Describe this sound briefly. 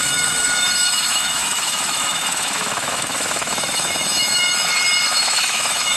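Aérospatiale Gazelle helicopter lifting off and hovering low, its Astazou turbine and fenestron ducted tail rotor giving a steady high-pitched whine over the main rotor's noise.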